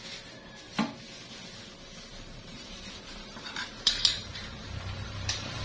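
Kitchen items clinking and knocking as they are handled, a few sharp clinks with two close together about three and a half seconds in. A low hum comes in during the last two seconds.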